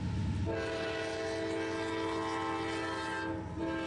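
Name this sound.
train horn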